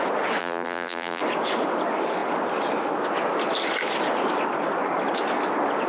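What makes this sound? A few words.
dog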